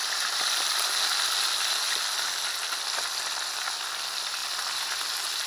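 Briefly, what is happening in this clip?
Small whole fish sizzling as they fry in hot cooking oil in a frying pot, with a few light taps of a metal fork turning them against the pot.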